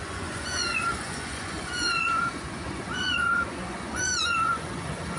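A ginger cat meowing over and over: six short, high-pitched cries, about one a second.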